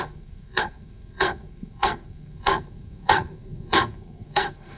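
Sharp, evenly spaced ticks, about eight of them at a little under two a second, like a clock's tick.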